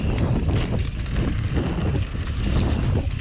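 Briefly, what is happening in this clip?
Wind buffeting the microphone as a mountain bike rolls fast down a rough gravel trail, with tyre noise and the bike rattling over stones.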